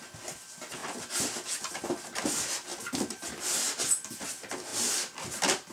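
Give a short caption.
Rummaging inside a cardboard box: irregular rustling and scraping of cardboard and packing material, with a few sharp clicks.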